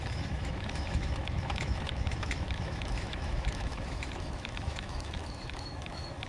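Wind noise on the microphone of a camera mounted on a moving bike, with frequent irregular rattling clicks as it rolls over the paved road. A faint high steady tone comes in about four and a half seconds in.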